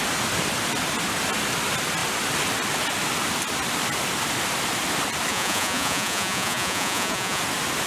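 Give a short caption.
River in flood and a waterfall rushing with swollen rainwater: a steady, unbroken rush of white water.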